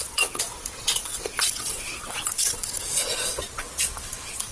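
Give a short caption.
Close-up eating sounds of a person chewing and slurping Singapore-style noodles.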